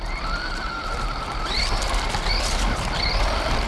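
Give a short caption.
Small 4WD electric RC truck driving fast over wooden deck boards, heard from a camera riding on it. The motor's whine rises and falls again and again with bursts of throttle, over a steady rumble and rattle from the wheels and chassis on the boards, with a few brief let-offs.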